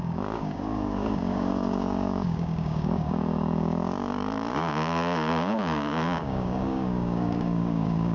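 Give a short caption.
Motocross dirt bike engine ridden hard, heard from the rider's helmet: its pitch climbs and drops back again and again as the throttle is opened and closed through the track's sections.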